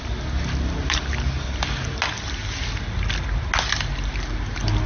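Marinated beef slices being squished and turned by hand and metal spoon in a plastic bowl, with three sharp clicks of the spoon against the bowl, the loudest near the end.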